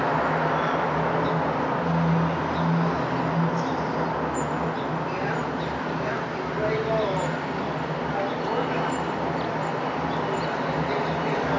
Soundscapes > Urban
Some workers leaf blowing around my building regardless if there are leaves or not.
field-recording, noise-pollution, work, annoying, motor, noise, urban, fall, machine, city